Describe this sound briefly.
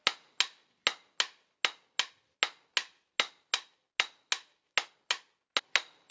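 Hand hammer forging a hot steel blade blank on a steel post anvil.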